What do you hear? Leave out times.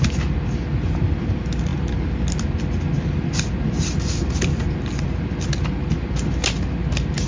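A kitten batting a candy wrapper and a sheet of paper around on a tile floor: scattered crinkles, rustles and light clicks.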